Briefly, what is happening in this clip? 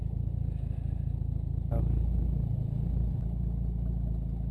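1954 Dodge M37 Power Wagon's flathead inline-six engine idling steadily.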